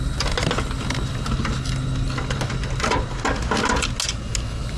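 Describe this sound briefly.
Scattered clicks and knocks of tools and parts being handled during air-conditioner repair work, over a steady low hum.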